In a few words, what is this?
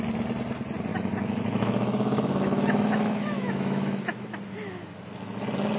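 truck engine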